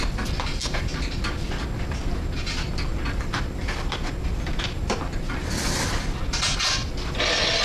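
Scattered light clicks and knocks of hands-on work in a shop, with a short rushing noise near the end.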